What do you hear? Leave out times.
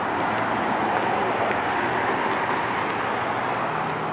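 Steady hiss of road traffic.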